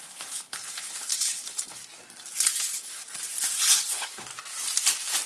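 Clear plastic wrapping crinkling and crackling as it is pulled and torn off a deep dish pizza, the crackle busier and louder in the second half.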